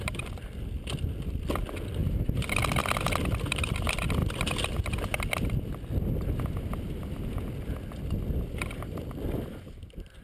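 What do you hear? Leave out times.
Mountain bike rattling down a rocky dirt trail: tyres crunching over gravel and loose stones, with many sharp knocks and clatters from the bike and wind noise on the camera microphone.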